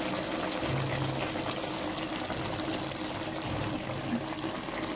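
Chicken pieces simmering in oil and their own juices in a pot on low heat: a steady, watery bubbling.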